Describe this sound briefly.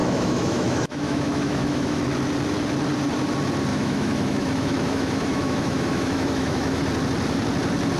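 Small single-cylinder diesel engine driving a grass chopper through a belt, the two running loud and steady while the chopper grinds dried corn cobs.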